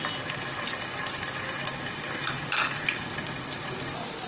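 Hot oil sizzling steadily in a nonstick kadai as ginger-garlic paste fries in it. A couple of sharp clicks come about two and a half seconds in.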